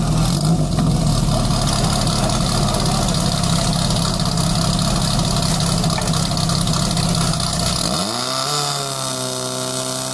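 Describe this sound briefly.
Portable fire pump engine running hard.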